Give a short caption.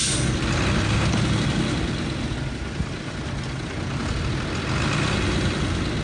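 Diesel dump truck engine running while the tipper bed raises and soil slides out.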